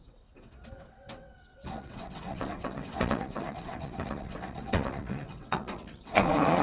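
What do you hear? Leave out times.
Ural 375D truck's V8 petrol engine running.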